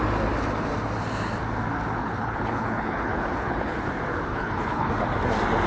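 Road traffic noise: the steady hum of cars on a town road, swelling near the end as a vehicle approaches and passes.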